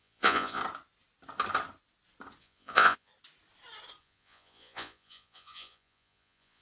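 Orange and lemon wedges tipped from a ceramic plate into a plastic food processor bowl. They drop in with four bursts of knocks in the first three seconds, the loudest about three seconds in, then a few lighter taps.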